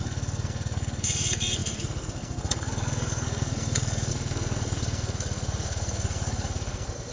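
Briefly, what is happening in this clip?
Motorcycle engine running steadily while riding through deep floodwater, with a constant hiss of water churning around the bike.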